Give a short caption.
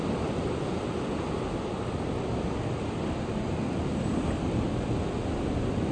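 Steady wash of ocean surf with wind buffeting the microphone.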